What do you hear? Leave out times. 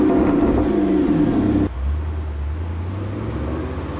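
Chevrolet Camaro V8 revving hard on a chassis dyno, its pitch rising and falling several times.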